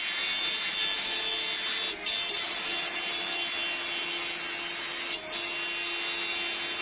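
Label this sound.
bus horn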